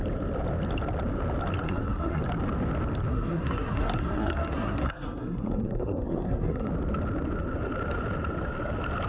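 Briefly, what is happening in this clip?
Small waterfall's loud, steady rushing roar.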